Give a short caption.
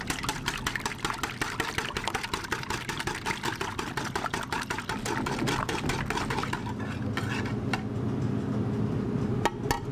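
A wire whisk beating raw eggs in a stainless steel bowl.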